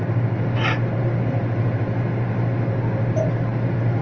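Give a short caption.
Ferry's engines running with a steady low drone while the boat backs into its dock.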